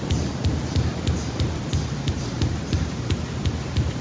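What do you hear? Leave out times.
A paintbrush stippling paint onto fabric laid over a board.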